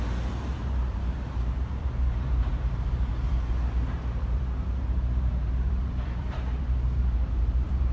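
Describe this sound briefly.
Traffic on a busy city street: cars and a taxi passing and pulling away from the lights, over a steady low rumble.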